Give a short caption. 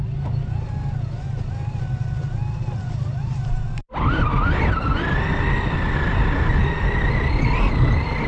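Electric motor and gear whine of a radio-controlled truck, heard from a camera mounted on the truck, gliding up and down in pitch with the throttle.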